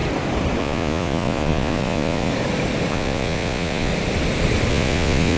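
Small waves breaking and washing up over the sand in the shallows, giving a steady rush of surf.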